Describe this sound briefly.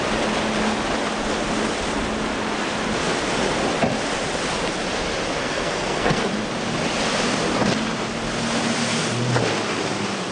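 Outboard boat engines running through rough inlet water, a low drone that shifts in pitch under the steady rush of waves and spray, with wind on the microphone. There are brief louder surges now and then.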